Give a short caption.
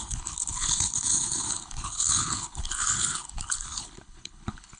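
Close-miked biting and chewing of a crisp Loacker cream-filled wafer.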